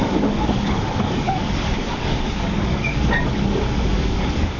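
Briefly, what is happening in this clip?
Small steam tank locomotive running slowly along the track, heard close from its footplate: a steady rumble with occasional light clicks from the wheels and rails.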